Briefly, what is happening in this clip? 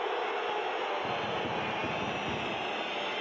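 Large football crowd in a stadium stand: a steady, loud wall of massed supporters' voices with no single voice standing out.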